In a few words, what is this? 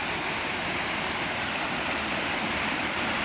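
stream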